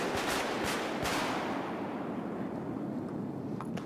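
Volley of shotgun fire from several duck hunters: several shots in quick succession over the first second or so, then the shooting stops and the echo rolls away through the timber into a low steady rush.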